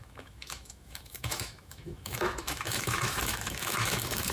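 Plastic Lego parts bag crinkling as it is handled and opened: a few faint crackles at first, then busier crinkling from about halfway, loudest near the end.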